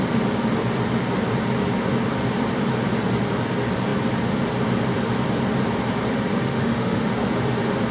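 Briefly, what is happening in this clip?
Room heater running with a steady, even noise, kind of loud.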